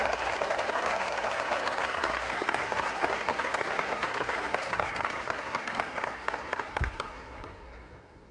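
Audience applauding, a dense patter of many hands clapping that thins out and dies away about eight seconds in.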